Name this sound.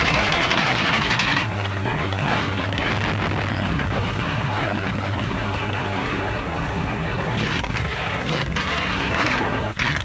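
aircraft engine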